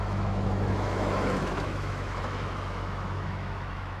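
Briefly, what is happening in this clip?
A vehicle passing by.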